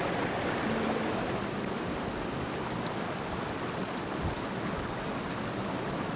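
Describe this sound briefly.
Small woodland stream running over rocks and a little cascade: a steady, even rush of water.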